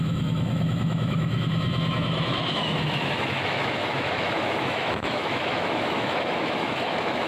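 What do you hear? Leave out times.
Passenger train hauled by a CC 206 diesel-electric locomotive passing at speed.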